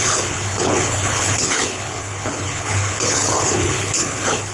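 A flat metal spatula scrapes and knocks against a metal kadhai while chopped tomatoes and onions are stirred in hot oil, with a gentle steady sizzle underneath. The clicks come irregularly, about one a second.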